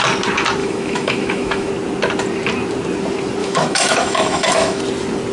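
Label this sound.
stringing machine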